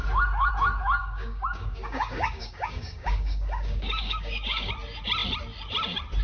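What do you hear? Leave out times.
Zebras barking.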